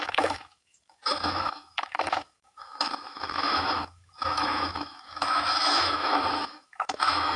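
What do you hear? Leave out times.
Hands squeezing and kneading a thick slurry of wet red dirt.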